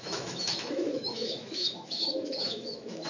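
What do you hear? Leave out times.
Domestic pigeons cooing in a loft of nest boxes, over a constant high, rapid chirping.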